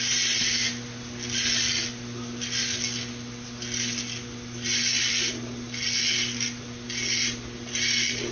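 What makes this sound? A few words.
safety razor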